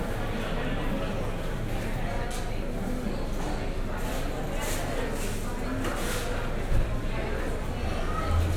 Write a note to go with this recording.
(binaural rec) walking around and recording at the municipal market in Santa Cruz de Tenerife.